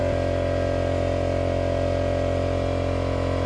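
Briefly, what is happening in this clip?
Coolant exchange machine running steadily while it pumps coolant through the hoses: a constant mechanical hum made of several steady tones.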